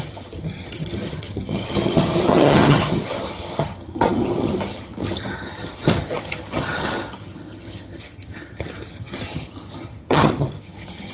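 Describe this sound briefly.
A large cardboard shipping box being handled and tipped to empty out the chair parts inside: irregular thumps, knocks and cardboard scraping and rustling.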